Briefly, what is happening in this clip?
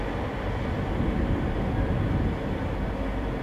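Freight train's container flat wagons rolling past, a steady rumble of wheels on rail.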